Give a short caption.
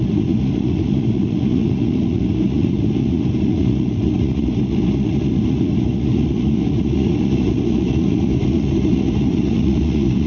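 Boeing 737-800's CFM56-7B jet engines and landing roll heard from the cabin over the wing.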